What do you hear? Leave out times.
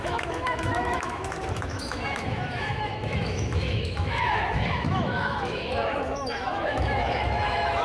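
A basketball dribbled on a hardwood gym floor, with players' and spectators' voices echoing in the hall.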